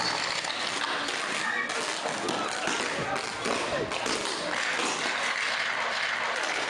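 Electrical arcing from overhead power cables shorting out: a loud, dense crackle of rapid snaps and sizzling that starts suddenly just after the beginning and keeps going, with people's voices underneath.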